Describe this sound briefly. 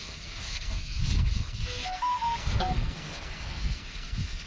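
Sandpaper rubbed by hand in repeated strokes over the flat painted rear panel of a Mercedes truck cab.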